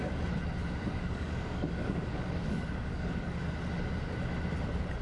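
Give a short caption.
Inside a limited express train running at speed: a steady rumble of wheels on rail with a constant high whine above it, and occasional sharp clicks from the track.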